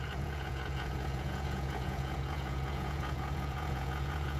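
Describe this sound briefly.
Woodstar SD 16 scroll saw running steadily, its reciprocating blade cutting a wooden board, with a constant motor hum.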